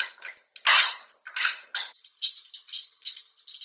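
Handling noise from fitting a plastic armrest against a gaming chair seat's fabric underside: an irregular run of short scrapes, rustles and light knocks, the loudest about a second in.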